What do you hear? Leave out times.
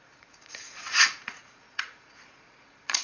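Sheet of colour paper rustling as hands fold and smooth it on a tabletop.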